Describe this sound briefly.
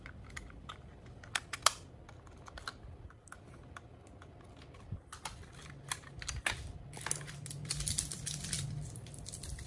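Irregular small plastic clicks, taps and clatter as a small screwdriver works the battery-cover screws of a toy RC drift car and its pistol-grip transmitter and the plastic parts are handled, over a steady low rumble.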